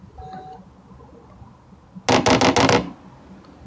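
A short clatter of about five sharp clicks in quick succession, a little over two seconds in, standing out against quiet room tone.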